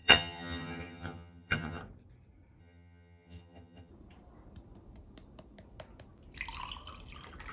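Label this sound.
dishes and pouring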